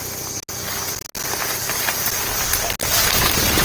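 Steady high-pitched drone of insects, typical of crickets, with a few faint rustles and steps in grass near the end.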